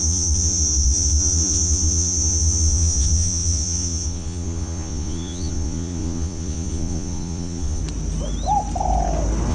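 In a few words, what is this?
insects and dove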